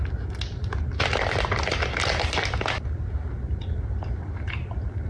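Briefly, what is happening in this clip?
Crinkling of a foil candy pouch and chewing of chamoy-coated mango candy.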